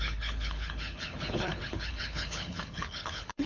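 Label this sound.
laughter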